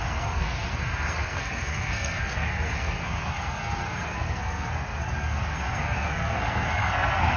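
Steady rumble of road traffic, growing louder near the end as a car approaches, with a faint high-pitched rapid pulsing through most of it.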